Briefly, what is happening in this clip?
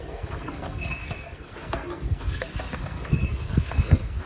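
Footsteps on stone paving: an uneven run of soft knocks from a walker's shoes.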